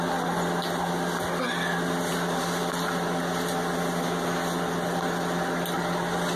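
Steady low mechanical hum with a few faint small clicks, as a baby handles a red teething chew stick.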